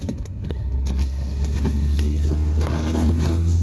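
Low steady mechanical hum of a car heard from inside the cabin, building up over about the first second and then holding steady, with a few faint clicks over it.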